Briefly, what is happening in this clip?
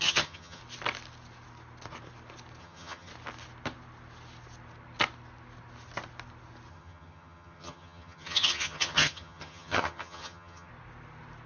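A deck of tarot cards being shuffled by hand.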